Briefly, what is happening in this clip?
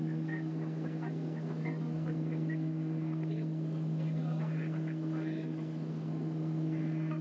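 Steady drone of the King Air B200's twin Pratt & Whitney PT6A turboprop engines and propellers heard inside the cockpit during the climb after takeoff.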